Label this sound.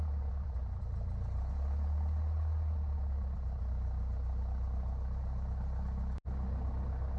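aircraft engine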